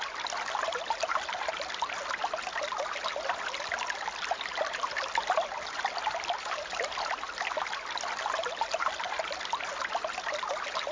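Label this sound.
water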